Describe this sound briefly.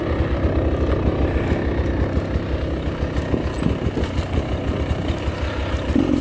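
Two-stroke enduro motorcycle engine (Beta 300RR) running under changing throttle, revving up and dropping back again and again.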